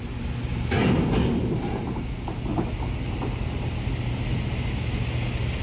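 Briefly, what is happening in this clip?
A large coach's diesel engine running steadily at low speed as the bus creeps forward.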